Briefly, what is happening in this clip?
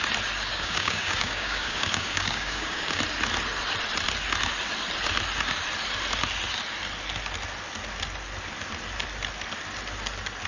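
HO scale model trains running on the track: a steady rushing of wheels rolling on the rails, with fine rapid clicking.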